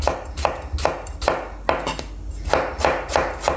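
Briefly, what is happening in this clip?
Chef's knife chopping tomatoes on a plastic cutting board.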